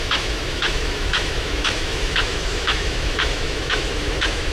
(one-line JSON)
{"title": "Croome Dale Ln, Malton, UK - field irrigation system ...", "date": "2020-05-20 06:30:00", "description": "field irrigation system ... parabolic ... a Bauer SR 140 ultra sprinkler to Bauer Rainstart E irrigation unit ... what fun ...", "latitude": "54.11", "longitude": "-0.55", "altitude": "85", "timezone": "Europe/London"}